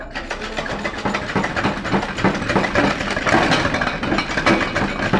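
Automatic transmission reverse drum being shaken and turned with pliers inside the case, its clutch steels and frictions rattling and clinking against the output drum as they are worked into line. A fast, continuous metal clatter that starts about half a second in.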